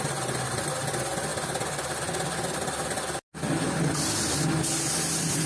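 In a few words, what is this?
spray gun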